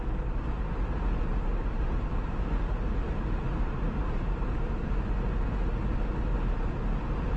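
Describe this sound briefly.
Car driving at freeway speed: steady tyre and road noise with a heavy low rumble.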